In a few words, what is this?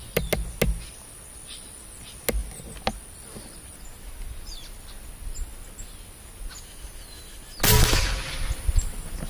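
air rifle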